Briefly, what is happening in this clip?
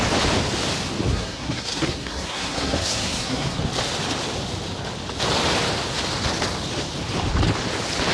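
Ocean waves breaking and whitewater rushing in repeated surges, with wind buffeting the microphone.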